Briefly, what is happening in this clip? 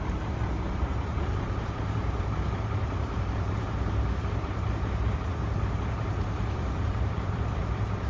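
Engines of parked emergency vehicles idling, a steady low rumble.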